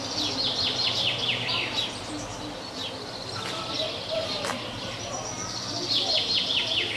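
A songbird singing a quick run of short falling notes, twice: once at the start and again near the end.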